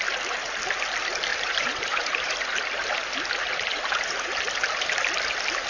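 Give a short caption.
Steady bubbling and trickling of aquarium water, with a continuous fine crackle as air bubbles rise and break at the surface.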